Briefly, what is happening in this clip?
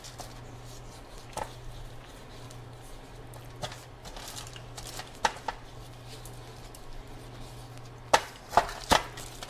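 Hands rubbing and turning oiled acorn squash slices on a foil-lined baking tray: irregular crinkles of aluminium foil and soft knocks of the squash pieces, over a steady low hum.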